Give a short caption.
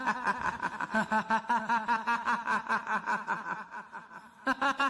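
Kuntilanak ghost laugh: a woman's voice cackling in a rapid, staccato 'hihihi', in five bursts that each start loud and trail off.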